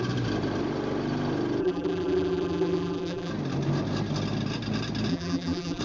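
Home-built 550cc four-cylinder flat-four model aircraft engine, made from 3W 275 cylinders, catching on a hand flip of its propeller and then running steadily.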